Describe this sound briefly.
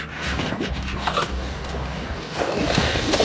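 Water splashing and sloshing as a hooked fish thrashes at the surface beside the boat while it is pulled in on the line, over a steady low hum.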